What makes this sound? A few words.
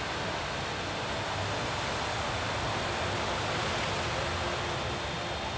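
ambient soundtrack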